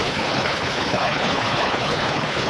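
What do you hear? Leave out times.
Waterfall cascading over rock slabs: a loud, steady rush of water.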